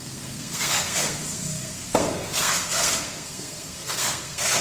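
Two steel shovels scraping across a concrete floor and through a pile of cement and sand mix being turned by hand, with a rough scrape roughly every second.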